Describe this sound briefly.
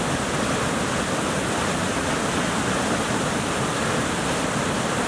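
Steady, dense rush of white water from the Tomara Waterfall and its torrent tumbling over rocks. The flow is running high with spring snowmelt.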